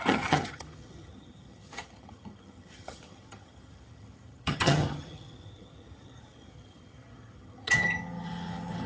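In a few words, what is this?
microwave oven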